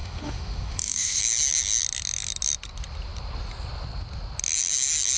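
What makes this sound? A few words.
fly reel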